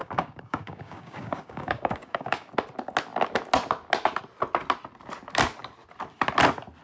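Handling noise from a plastic toy analog alarm clock and its packaging: a busy run of taps, knocks and small clicks, with two louder rustling scrapes late on.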